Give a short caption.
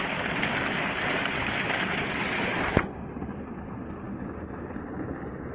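Water from a DC solar water pump's outlet pipe gushing and splashing into a concrete tank, a loud steady rush.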